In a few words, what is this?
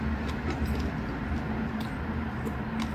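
eating sounds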